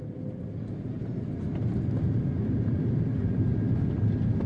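Cabin noise of an Airbus A380-861 on the ground, a steady low rumble from its Engine Alliance GP7270 engines and rolling gear. It grows louder over the first two seconds or so, then holds steady.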